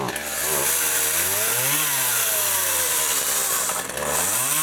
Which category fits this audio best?
Sound effects > Other mechanisms, engines, machines